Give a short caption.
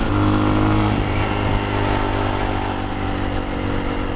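TaoTao TBR7 motorcycle engine pulling away.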